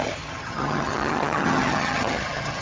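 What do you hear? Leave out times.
Pavement maintenance truck running with a low steady hum while steaming hot asphalt mix is discharged onto the road.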